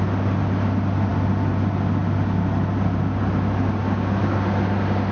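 A motor boat's engine running steadily under way: a constant deep hum, with wind and water hiss over it.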